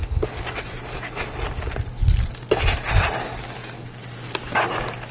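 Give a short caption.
Hands crushing and raking crumbled reformed gym chalk and chalk powder: irregular soft crunching and gritty, powdery rustling.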